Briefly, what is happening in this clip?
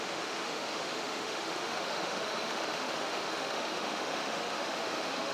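Steady drone of idling fire-engine diesel engines, with voices in the background.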